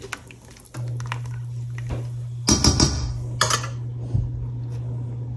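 Metal spoon clicking against a stainless steel stockpot: a quick cluster of sharp taps a bit under three seconds in and a few more about a second later, over a steady low hum.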